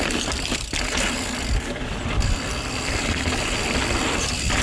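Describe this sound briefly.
Santa Cruz Megatower enduro mountain bike rolling fast down a dirt and gravel singletrack: a steady low rumble of tyres and moving air, with frequent short clicks and rattles from the bike over the rough ground.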